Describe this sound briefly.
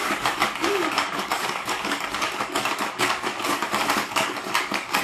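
Hungry Dino marble-grabbing game, a Hungry Hungry Hippos-style plastic board game, in play: several players press the dinosaurs' levers over and over, giving a fast, continuous clatter of snapping plastic jaws and small plastic balls rattling across the board.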